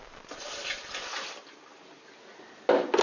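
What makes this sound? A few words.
dishwasher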